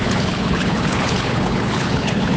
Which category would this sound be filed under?
Soundscapes > Urban